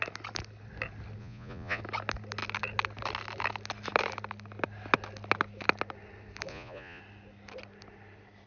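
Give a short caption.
Nordic long-distance ice skates gliding over thin, clear black lake ice.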